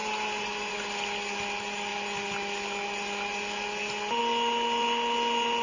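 Electric hand mixer motor running steadily with a faint hum as its twin steel beaters whip eggs to a froth for sponge cake batter; its pitch steps up a notch about four seconds in.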